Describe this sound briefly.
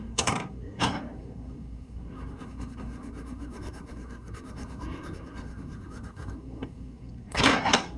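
Coloured pencil shading on paper.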